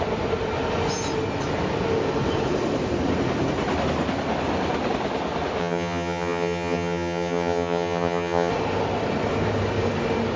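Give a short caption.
Empty autorack freight cars rolling past at speed: a steady rumble and clatter of steel wheels on the rails.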